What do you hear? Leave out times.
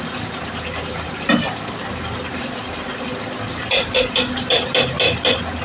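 Pot of chicken and potato curry simmering.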